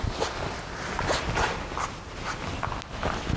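Soft rustles and light knocks of a person getting down onto a floor exercise mat on their hands and knees, with one sharp click about two and a half seconds in.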